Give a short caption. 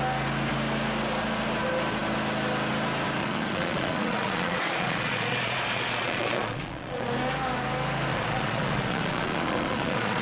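Small garden tractor engine running steadily while it plows snow with a front blade.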